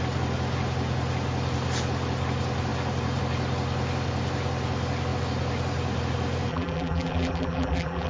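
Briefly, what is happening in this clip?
2017 Chevrolet Silverado's 5.3-litre V8 idling steadily, with a newly replaced brake vacuum pump, the part found to cause its loud ticking.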